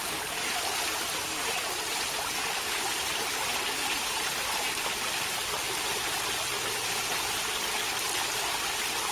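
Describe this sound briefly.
Steady rushing of running water, even and unbroken.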